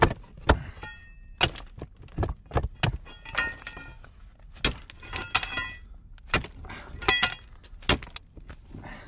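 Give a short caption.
Metal digging tool striking and prying at loose rock rubble under a boulder: repeated sharp metal-on-stone hits, some ringing.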